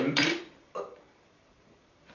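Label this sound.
person falling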